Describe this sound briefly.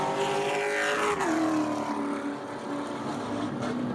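Race car engine revving as the car approaches.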